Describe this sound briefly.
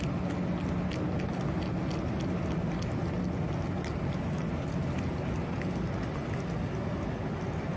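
A cat chewing and lapping wet food from a metal dish close up.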